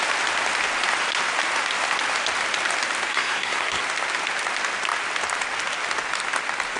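Audience applauding: a faint, steady patter of many hands clapping, easing slightly near the end.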